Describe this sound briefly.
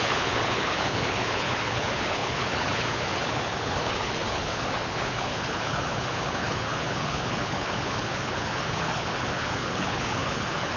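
Steady, even rushing background noise outdoors, with no distinct events.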